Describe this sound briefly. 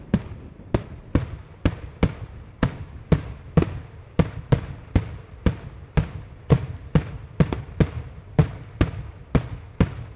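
Daytime aerial fireworks shells bursting overhead.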